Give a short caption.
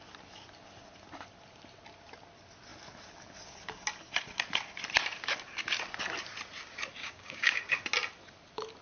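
A Polish Lowland Sheepdog licking and nosing an empty paper coffee cup across a rug.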